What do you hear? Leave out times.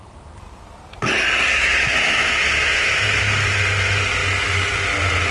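Noblespin Nebulous fidget spinner.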